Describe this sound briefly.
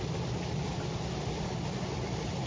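Steady rush of a shallow rocky river flowing, with no distinct splashes or other events.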